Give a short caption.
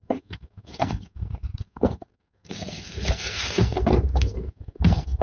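Tissue paper in a cardboard shoebox rustling and crinkling as a sneaker is lifted out of it, with a few light knocks against the box.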